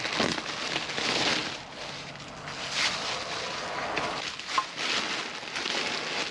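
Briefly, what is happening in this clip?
Plastic sheeting and bubble wrap crinkling and rustling as chrome motorcycle exhaust parts are unwrapped by hand, with scattered sharp knocks.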